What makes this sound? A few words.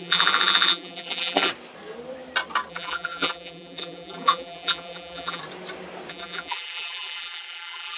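water pouring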